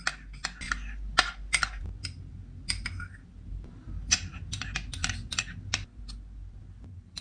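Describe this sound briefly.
A spoon clicking faintly and irregularly against a bowl, often several clicks in quick succession, as a mayonnaise-and-ketchup sauce is stirred.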